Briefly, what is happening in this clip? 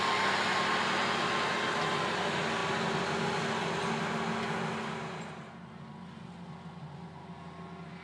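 Case IH tractor's diesel engine running steadily under load while pulling a tandem disk harrow through the field.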